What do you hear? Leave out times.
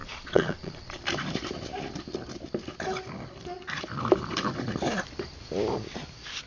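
A French Bulldog shoving a large plastic bowl about with its mouth and paws: the bowl scrapes and knocks on brick paving in irregular knocks, along with the dog's own throaty noises.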